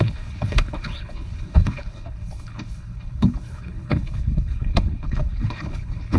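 Wind and water noise aboard a bass boat, a low steady rumble, with a few sharp knocks and clicks scattered through it.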